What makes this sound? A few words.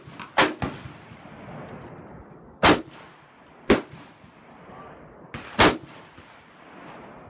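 rifle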